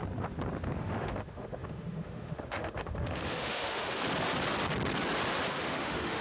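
Wind buffeting the microphone aboard a moving boat, gusty and low at first. About three and a half seconds in it turns into a loud, steady rushing hiss.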